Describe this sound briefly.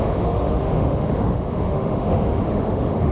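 Steady vehicle running noise and wind rush from a 4x4 driving at speed on a paved highway, picked up by a camera mounted outside on the roof.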